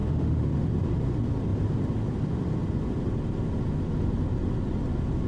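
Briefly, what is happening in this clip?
Nissan Diesel KC-UA460HSN one-step city bus with a Fuji Heavy Industries 7E body, running on its route, its diesel engine rumbling.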